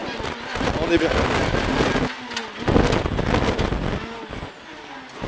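Renault Clio R3 rally car's four-cylinder engine heard from inside the cockpit, pulling hard with its pitch rising and falling. It drops briefly about two and a half seconds in, picks up again, and eases off near the end.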